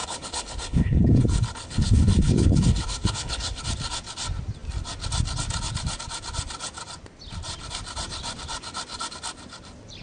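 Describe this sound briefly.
Knife scraping and rubbing against raw potatoes as they are peeled by hand, in continuous scratchy strokes.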